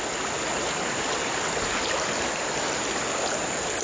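Swollen, muddy stream in flood rushing past, a steady even rush of water.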